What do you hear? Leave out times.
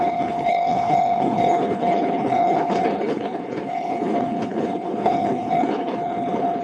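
Japanese level-crossing warning alarm ringing continuously at one steady pitch, with a Kintetsu train running slowly toward the crossing underneath it.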